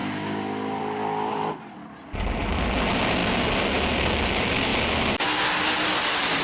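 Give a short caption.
Supercharged drag-racing pickup truck's engine at full throttle, a steady high engine note.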